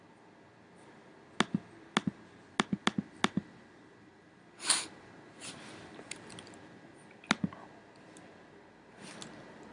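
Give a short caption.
Computer mouse clicking: about a dozen sharp clicks at irregular intervals.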